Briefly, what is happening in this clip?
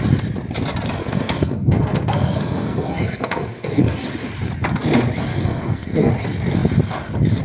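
Thin metal roof tiles rattling, knocking and scraping with irregular clicks and clanks as roofers work on them and take the roof apart.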